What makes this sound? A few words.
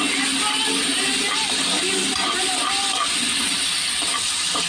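frying food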